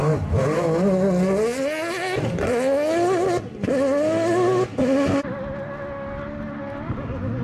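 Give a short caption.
Rally car engine driven hard on a muddy gravel stage: the revs climb and drop again and again through gear changes and lifts.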